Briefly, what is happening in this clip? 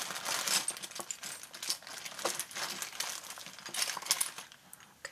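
Small metal pieces and jewellery clinking and jingling inside a plastic zip bag as a hand rummages through them, with the bag's plastic crinkling.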